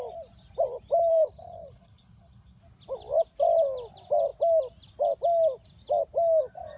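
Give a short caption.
Spotted dove cooing in repeated runs of short, downward-bending coos.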